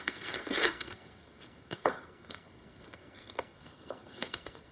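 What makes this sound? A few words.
card packs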